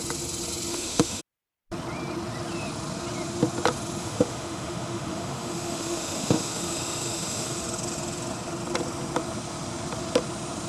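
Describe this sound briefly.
Steady high-pitched drone of insects.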